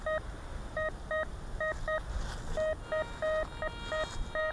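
Metal detector beeping as its coil sweeps over the ground: short mid-pitched beeps, singly and in quick pairs, coming more often and with a few longer tones in the second half. Each beep signals metal under the coil.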